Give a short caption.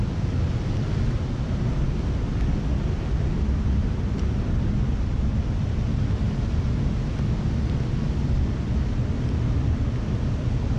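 A fast-flowing stream rushing steadily, with a low rumble of wind on the microphone.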